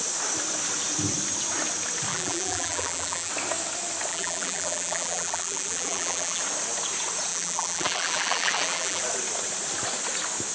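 Water sloshing and lapping as a polar bear swims along the pool's rock wall, with a louder splash about eight seconds in as it surges toward the edge.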